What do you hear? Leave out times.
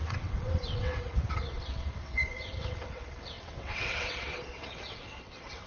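Small birds chirping repeatedly, short high falling calls, over the low rumble of a mobility scooter running along a tiled pavement.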